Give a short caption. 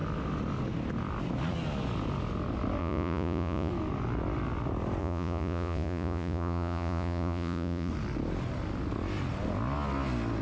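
Honda CRF250R four-stroke single-cylinder dirt bike engine being ridden hard without a break, its pitch rising and falling over and over as the throttle is worked on and off.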